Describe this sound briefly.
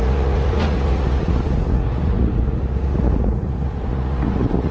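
A large engine of the tree-removal equipment running steadily.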